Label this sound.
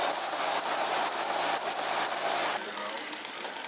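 model train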